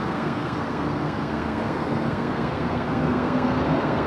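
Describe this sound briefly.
City street traffic: road vehicles running and passing.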